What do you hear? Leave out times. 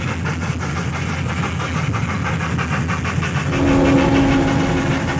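Steam locomotive running.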